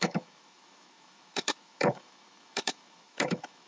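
Computer keyboard being typed on slowly, key by key: a handful of sharp clicks at uneven intervals, several coming in quick pairs.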